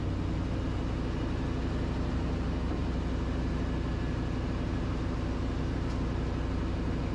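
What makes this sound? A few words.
truck engine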